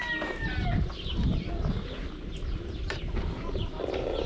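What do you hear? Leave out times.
Farmyard poultry calling.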